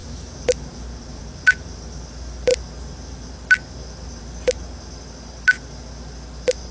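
Short sync-test beeps, one brief blip every second, eight in all, from an NTSC audio/video sync test pattern played through Razer Hammerhead true wireless earbuds in gaming mode; the beeps are timed against the picture to show the Bluetooth audio latency.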